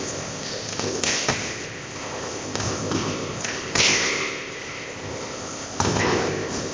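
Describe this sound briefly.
Boxing gloves punching focus mitts: a run of irregularly spaced slaps and thuds in quick combinations.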